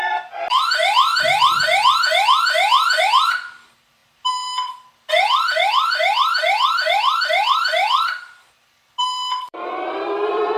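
Emergency alert alarm tones. A steady chord of tones cuts off, then two runs of fast rising whoops, about two and a half a second, each run followed by a short steady beep. Near the end a siren starts a slow rising wail.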